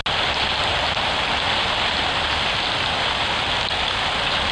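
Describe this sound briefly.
Steady hiss of a trail camera's microphone.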